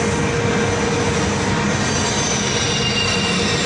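PET plastic pelletizing line's extruder running: a steady machine drone with thin, held whining tones over it.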